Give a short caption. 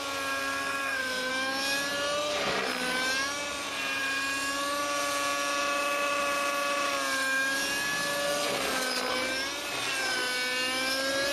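Align T-Rex 600N nitro RC helicopter in flight, its Redline .53 glow engine with Redline Hi Flow tuned pipe running together with the rotors. The engine note holds high and nearly steady, rising and sagging in pitch as the helicopter manoeuvres.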